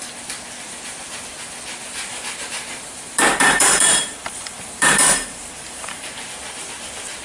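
Small flat metal lemon zester-grater knocked against a glass mixing bowl to shake off lemon zest: a quick run of about five sharp clinking knocks, then two more about a second later.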